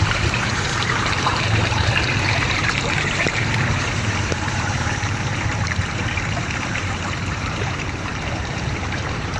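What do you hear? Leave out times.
Muddy floodwater on the road running steadily into a small concrete roadside culvert opening, trickling and splashing as it drains through the cleared inlet.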